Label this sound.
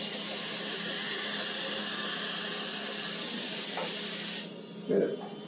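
dental suction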